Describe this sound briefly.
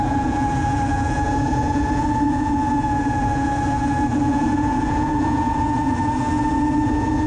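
Armattan Rooster 5-inch FPV racing quad's T-motor F40 III 2400kv motors and Dalprop T5045C tri-blade props humming steadily, heard from the camera on the quad, the pitch drifting slightly up and down with throttle, over a low rumble of wind on the microphone.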